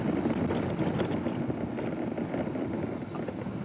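Steady wind rush and buffeting on the microphone of a BMW R 18 Bagger riding at speed, with the bike's big boxer twin running underneath.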